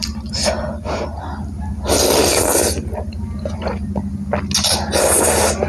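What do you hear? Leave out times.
Close-miked eating of bakso noodle soup.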